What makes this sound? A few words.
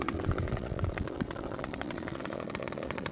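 earth auger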